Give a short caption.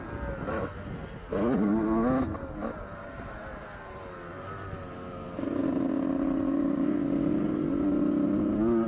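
Honda CR125R two-stroke single-cylinder motocross engine revving hard again and again, its pitch climbing in repeated sweeps as it pulls through the gears and falling away each time the throttle is shut, with a few sharp clatters in between.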